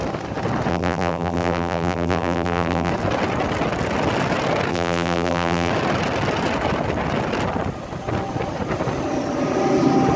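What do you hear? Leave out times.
A 2007 Fountain 38 Sportfish's triple Mercury outboard motors running steadily with the boat underway at speed, over a constant rush of wind and water.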